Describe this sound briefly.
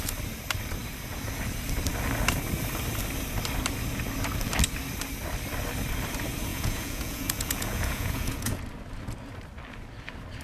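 Mountain bike ridden fast down a dirt singletrack.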